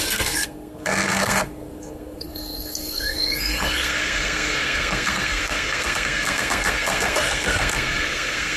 Sound effects > Other mechanisms, engines, machines
Wii U Ejecting/Inserting Disc
This is a recording of me ejecting and inserting a disc into my old Wii U. Listening to it run gives me a lot a good memories, and I think it could sound cool for a robot or something. :D Also the disc I used was Mario Party 10. I know, everyone's "Favorite" :P